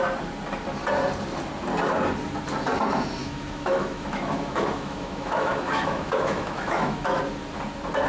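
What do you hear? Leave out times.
Meccano ball-lift mechanism running, with ping pong balls clicking and clattering against its metal strips and Archimedes screw.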